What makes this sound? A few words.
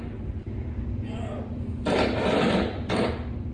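censor bleep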